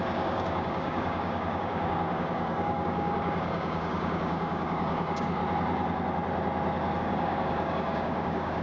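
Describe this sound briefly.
ConRail hump locomotive's diesel engine running steadily as the set moves a cut of boxcars, with a few faint clicks over it.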